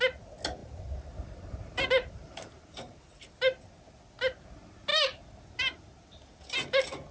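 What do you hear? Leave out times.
Caged zebra finches giving short, repeated calls, singly and in quick pairs, about a dozen in all.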